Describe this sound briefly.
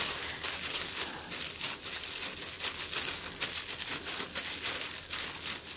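Disposable plastic food-prep gloves crinkling and rustling as hands press and shape a rice ball, a faint continuous run of small crackles.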